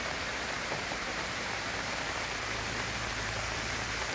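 Heavy rain pouring steadily on a flooded street, a dense even hiss. From about two seconds in, a low engine hum joins it as a car drives through the floodwater.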